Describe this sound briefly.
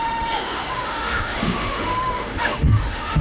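Ballpark crowd noise at a softball game: many overlapping voices shouting and chattering from the stands and dugouts at a steady, moderate level.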